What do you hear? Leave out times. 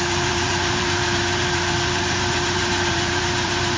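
Farm tractor engine running steadily at a fixed speed with a constant hum, driving a grain auger that carries grain from a truck up into a steel grain bin.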